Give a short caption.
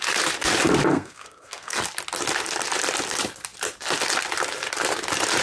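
Plastic MRE ration pouch and its packets crinkling and tearing as the ration is opened and unpacked.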